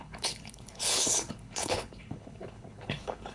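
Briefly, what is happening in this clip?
Close-miked chewing and biting of tteokbokki, thick wheat rice cakes in sauce, with many soft wet mouth clicks.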